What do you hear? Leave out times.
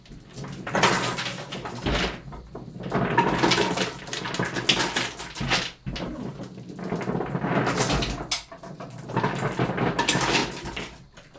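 Dozens of paint-coated marbles rolling in a rush across paper in a large wooden-framed tray as it is tilted back and forth, knocking against each other and the wooden sides.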